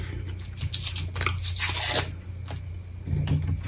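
A candy wrapper being torn and peeled open by hand: a few short, faint rips and crinkles, bunched a second or two in.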